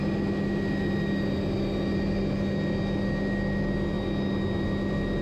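MD520N NOTAR helicopter's Rolls-Royce 250 turboshaft engine and rotor system running steadily at full rotor speed, heard from inside the cabin: a constant loud hum with a steady high turbine whine over it.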